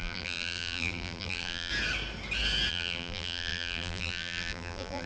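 A run of about six animal calls, roughly one a second, each about half a second long, which then stop.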